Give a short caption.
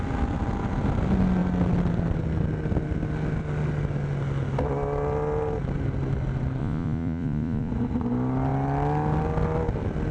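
Kawasaki ZX-10R's inline-four engine heard onboard at racing speed, its pitch climbing and dropping several times as the bike is accelerated, shifted and slowed through corners.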